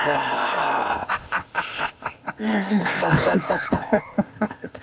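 Laughter in breathy, quick repeated bursts.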